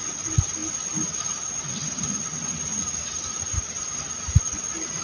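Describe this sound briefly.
Steady high-pitched drone of insects, with a few soft low thumps.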